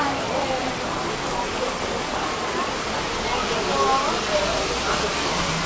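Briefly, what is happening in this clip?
Water from a stone fountain splashing over its rocks into the basin, a steady rush that grows gradually louder, with people's voices chattering around it.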